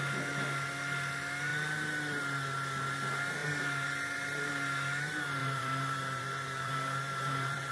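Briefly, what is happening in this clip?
Random orbital sander with a dust-extraction hose running steadily as it sands body filler on a car panel. It gives a continuous whine whose pitch wavers slightly as it is pressed and moved over the surface.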